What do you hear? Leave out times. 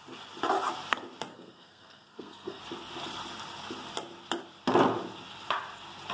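Steel ladle scraping and clicking against a steel kadai as sliced onions, tomatoes and green chillies are stirred in hot oil, over a soft sizzle. About seven sharp clicks are spread unevenly through.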